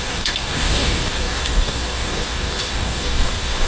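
A few isolated computer keyboard keystrokes clicking, spaced out rather than continuous typing, with one much louder key knock near the end, typical of the Enter key being struck.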